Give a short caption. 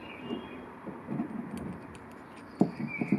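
Light clicks and taps of small steel parts being handled: a gear cutter slid onto a steel mandrel and a washer fitted over it.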